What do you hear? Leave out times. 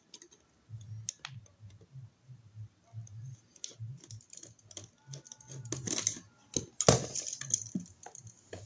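Scattered sharp clicks and light taps of hand tools, wire and a wall receptacle being handled while an electrical outlet is wired.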